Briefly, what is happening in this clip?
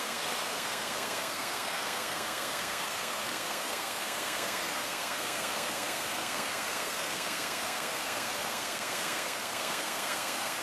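Large waterfall and the rocky stream below it, water rushing in a steady, even noise with no change in level.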